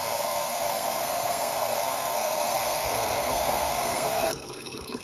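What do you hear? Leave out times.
Kitchen tap running water into a large nonstick cooking pot, filling it, after a few knocks from a plastic meat tray being handled. Later the tap runs again as vegetables are rubbed and rinsed by hand in a plastic bowl.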